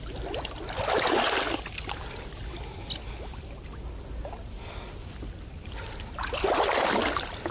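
Shallow water splashing and sloshing twice: a short burst about one and a half seconds in and another near the end.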